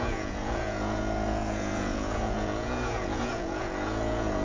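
Yamaha TW200's single-cylinder four-stroke engine running at low revs while riding a steep off-road trail, the engine note rising and falling with the throttle.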